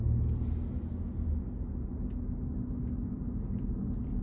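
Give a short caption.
A car driving: a steady low engine and road rumble.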